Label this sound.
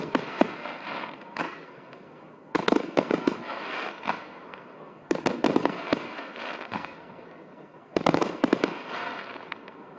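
fireworks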